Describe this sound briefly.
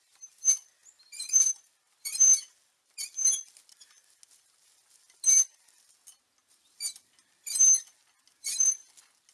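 Metal tines of a long-handled Wolf-Garten cultivator pushed through loose garden soil.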